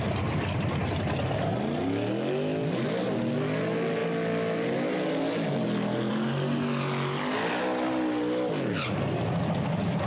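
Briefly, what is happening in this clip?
Big-block Chevy V8 of a small-tire nitrous S10 drag truck revving hard through a burnout, its pitch climbing and dropping in steps as the rear tires spin.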